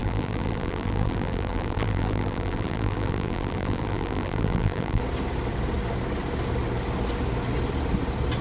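An engine idling steadily with a low hum, with a couple of light clicks, one about two seconds in and one near the end.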